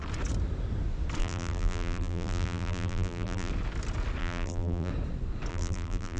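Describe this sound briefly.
Wind buffeting an action camera's microphone on a mountain bike descending fast, a heavy steady rumble, with the tyres hissing and crunching over dirt and loose rock in surges.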